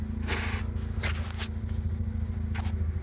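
Mazda RX-8's two-rotor Wankel rotary engine idling steadily through an aftermarket exhaust, left running to warm up. A couple of short rustles come about a half and one and a half seconds in.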